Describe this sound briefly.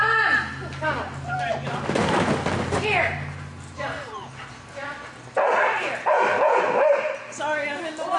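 A dog barking.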